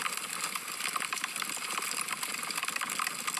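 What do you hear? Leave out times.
Logs burning in a fireplace, crackling with a constant run of small snaps and now and then a louder pop.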